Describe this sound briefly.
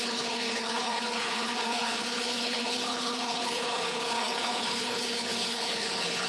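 IAME X30 125 cc two-stroke racing kart engines running at high revs on track, a steady buzzing drone with little change in pitch.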